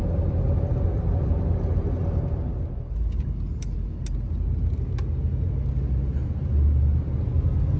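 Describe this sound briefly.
Cab noise of a 1995 Chevrolet G20 van under way: the throttle-body-injected 350 V8 running along with a steady low road rumble.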